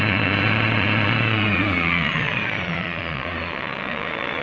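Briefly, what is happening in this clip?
Caterpillar diesel engine of a 1997 Ford 9500 boom truck running steadily at raised speed.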